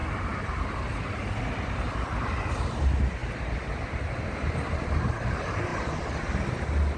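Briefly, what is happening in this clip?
Road traffic passing along a street, with wind rumbling on the microphone and a couple of louder low bumps.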